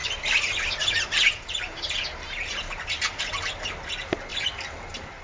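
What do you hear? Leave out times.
A flock of budgerigars chattering continuously, a dense stream of short high chirps and squawks.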